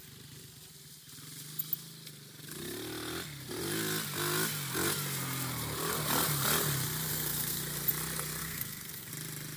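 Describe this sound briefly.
Small 125 cc quad ATV engines being ridden off-road, revving up and down so the engine pitch repeatedly rises and falls.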